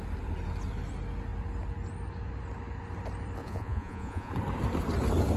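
Minivan driving over a railroad grade crossing, its road noise swelling near the end over a steady low rumble.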